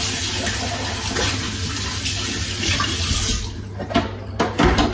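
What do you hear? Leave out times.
Kitchen tap running into the sink as large mixing bowls are washed by hand.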